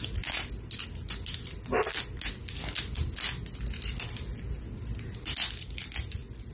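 Printed wrapper being peeled and torn off a plastic mystery egg, a run of crinkling, tearing crackles.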